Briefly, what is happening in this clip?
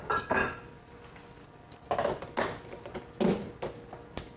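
A knife scraping and clinking on a ceramic plate and the plates being set down.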